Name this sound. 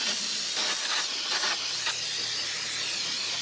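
aerosol spray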